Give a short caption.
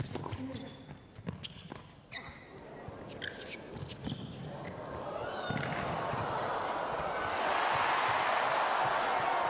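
Tennis rally.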